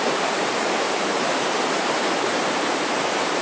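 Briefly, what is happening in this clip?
Swift river rapids rushing steadily over rocks, a constant even roar of whitewater.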